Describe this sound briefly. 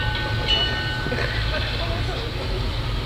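Sludge/doom metal band's amplified, distorted guitars building a loud, swelling drone.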